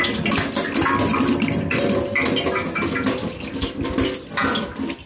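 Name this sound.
water pouring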